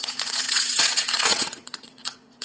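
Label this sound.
card wrapper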